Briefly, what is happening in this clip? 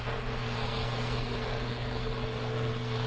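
Fiat 1580 tractor's six-cylinder diesel engine running at full power under heavy load as it drags a pulling sledge, a steady drone.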